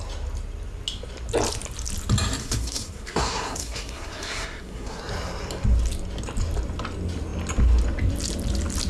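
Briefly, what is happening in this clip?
Eating rice and kuzhambu by hand from a steel plate: wet squishing as the fingers mix and gather the rice, fingers scraping the steel, and chewing, in irregular short bursts over a steady low hum.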